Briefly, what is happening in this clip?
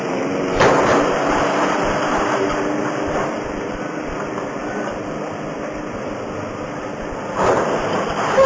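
Komatsu hydraulic excavator running steadily as it tears into a building, with several crashes of falling rubble.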